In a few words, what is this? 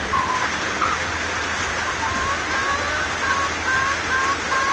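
chicken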